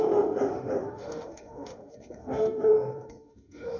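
Dog vocalizing in two long rough bouts and a short third one while it mouths a fleece blanket.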